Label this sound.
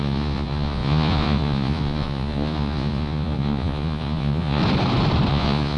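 wind and surf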